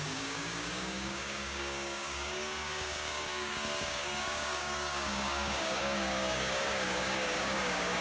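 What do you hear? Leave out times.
Modified pulling truck's engine at full throttle while dragging a weight-transfer sled.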